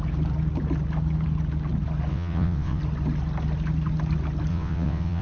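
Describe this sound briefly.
A small motorboat's engine running at idle with a steady low hum, under wind and water noise.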